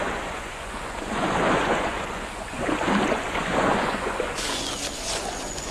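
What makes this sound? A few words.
surf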